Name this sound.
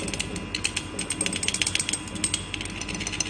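clicking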